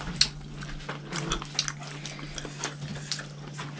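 Eating sounds: irregular small clicks and smacks of chewing and of prawns being peeled by hand, over a steady low hum.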